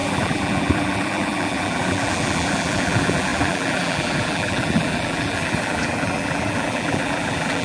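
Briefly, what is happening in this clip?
Volvo FH tipper truck's six-cylinder diesel engine running steadily while the raised dump body tips out earth.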